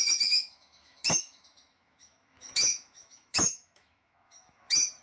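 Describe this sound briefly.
Lovebirds calling: short, sharp high-pitched shrieks and chirps at irregular intervals.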